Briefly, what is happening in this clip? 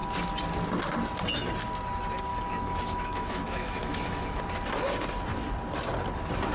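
Container-deposit reverse vending machine running with a steady hum and a low rumble.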